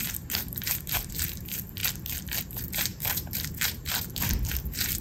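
Metal spoon stirring and mashing bibimbap rice in a bowl: faint, rhythmic scraping and squelching strokes, about three a second.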